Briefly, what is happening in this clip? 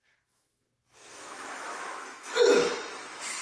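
A man breathing hard from exertion through a set of Smith machine presses.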